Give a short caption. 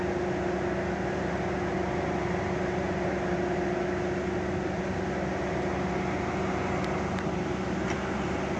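A wheeled feller buncher's diesel engine running steadily, with a constant hum and whine.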